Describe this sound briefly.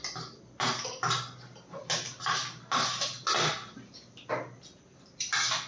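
Spoons scraping and clinking on plates, one of them a steel plate, as parotta is cut up and scooped.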